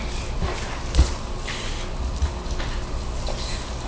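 Boning knife cutting raw pork shoulder away from the bone on a cutting board: faint soft slicing and handling noises with a few light knocks, one a little louder about a second in.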